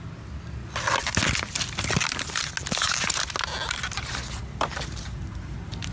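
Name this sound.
plastic bottle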